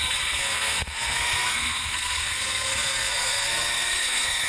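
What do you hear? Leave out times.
Rotax 125 two-stroke kart engine at racing speed, revving up through the gears and dropping off again several times as the kart goes round the track. Its pitch rises and falls in long sweeps, broken now and then by brief sharp dips.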